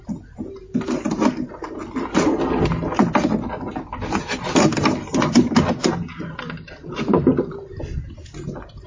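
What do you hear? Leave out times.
Irregular clicking and scratching from a live mud crab being tied with string.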